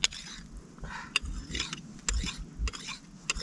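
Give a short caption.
A metal blade being sharpened by hand on a rough stone.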